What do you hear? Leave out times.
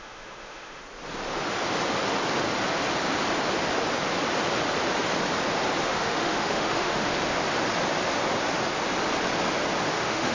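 Whitewater rapids rushing: a steady roar of fast-moving river water.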